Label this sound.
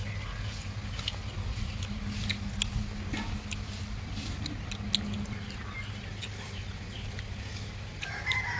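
rooster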